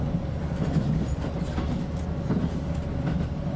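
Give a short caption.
Express train running noise heard from inside a carriage as the train gathers speed: a steady low hum with a faint whine that rises slowly in pitch, and scattered clicks of the wheels on the rails.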